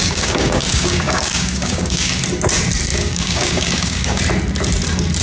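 Plastic Carnivalitos Cuteitos toy cups being handled and pried open by hand, giving scattered taps, clicks and crinkling of packaging.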